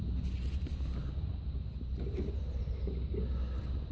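A low steady hum with faint scattered clicks and rustles.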